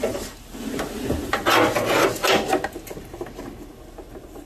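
Rubbing and scraping from an air-ride line being handled and worked into place in the engine bay, a few short strokes with the loudest near the middle, fading out near the end.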